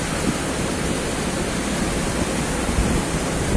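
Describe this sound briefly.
Wind buffeting the microphone, with uneven low thumps from the gusts, over a steady wash of ocean surf.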